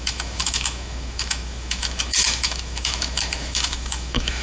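Typing on a computer keyboard: a run of irregular key clicks, then a single louder click near the end.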